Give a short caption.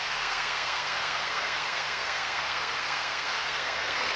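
Steady vehicle noise: an even hiss with a faint low hum underneath.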